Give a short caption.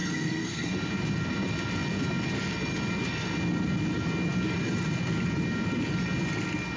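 Coal hopper cars rolling past at a grade crossing: a steady rumble of steel wheels on the rails.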